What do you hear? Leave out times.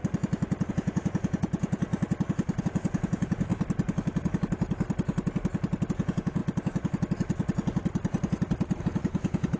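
Small boat engine running steadily as a narrow wooden banca cruises across open water.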